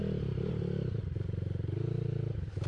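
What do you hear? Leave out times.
Dirt bike engine running under load on a muddy rutted track, its pitch rising and falling as the throttle is worked.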